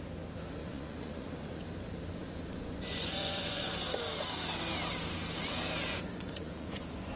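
Power drill driving a self-tapping screw, running for about three seconds from about two and a half seconds in, over a steady low hum.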